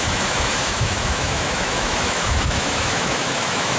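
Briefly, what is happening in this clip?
Steady rush of a tall waterfall cascading down granite slabs.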